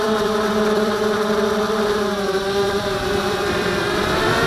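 Blade 200 QX quadcopter's four motors and propellers whining close to the onboard camera, several pitches together that dip about two seconds in and rise near the end as the throttle changes, over a low rushing noise.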